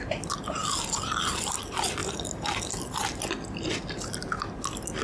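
Close-miked chewing of a soft, sugar-coated Yupi gummy peach ring: many small, irregular crackles and clicks as it is chewed.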